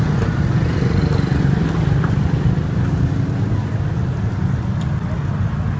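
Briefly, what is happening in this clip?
A metal ladle clinking and scraping against a wok as braised beef offal is stir-fried.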